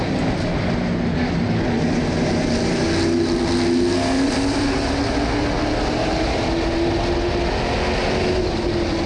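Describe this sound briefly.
Super stock race car's V8 engine running hard in a heat race.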